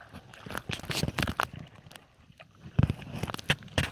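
Irregular knocks and taps from kayaks and paddles being handled on the water, with a louder cluster of knocks about three seconds in.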